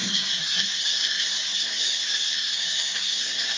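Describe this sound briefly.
Macaques splashing as they swim in a pond, with a few faint short squeaks, over a steady high-pitched hiss.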